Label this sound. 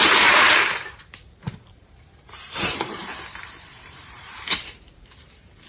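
sequins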